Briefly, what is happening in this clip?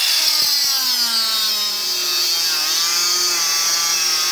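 Angle grinder fitted with a thick disc cutting into aluminium plate. Its whine sags and recovers in pitch as the disc loads up in the cut.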